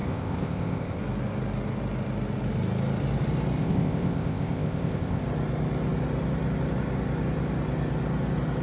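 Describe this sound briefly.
Two Honda inverter generators running on natural gas under an electric load.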